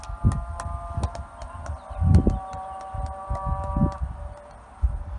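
Distant call to prayer sung from a minaret: a man's voice holding long, drawn-out notes. Wind gusts rumble on the phone's microphone.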